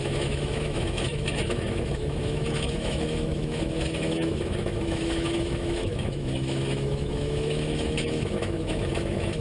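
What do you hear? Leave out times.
Rally car engine, heard from inside the stripped, roll-caged cabin, driven hard on a gravel stage: the revs climb, drop back at each gear change and climb again, over steady road and tyre noise.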